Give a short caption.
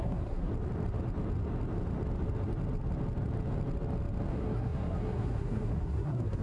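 Car engine and tyre noise heard from inside the cabin while driving along a paved road at steady speed.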